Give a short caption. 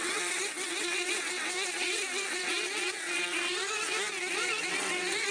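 Petrol brush cutter running as it cuts dense overgrown grass.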